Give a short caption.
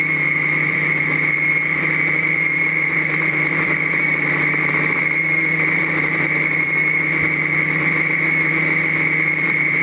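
Quadcopter's brushless motors and propellers buzzing steadily in flight, heard through the onboard camera.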